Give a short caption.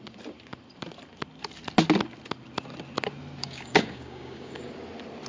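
A plastic sports-drink bottle, part filled with liquid, is flipped and lands again and again on a concrete step.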